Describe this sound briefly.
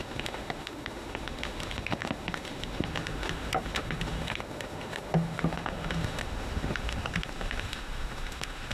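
Rain pattering on a sailboat's cockpit, with many sharp, irregular drop hits close to the microphone over a steady hiss of wind and rain.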